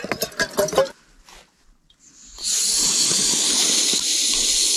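A few quick clicks and knocks, a short silence, then a steady hiss that starts about halfway in and keeps going, with a faint click in it.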